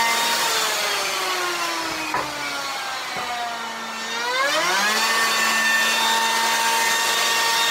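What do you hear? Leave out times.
Handheld electric router with a radius (round-over) bit running at steady speed, rounding the edge of wooden stair treads.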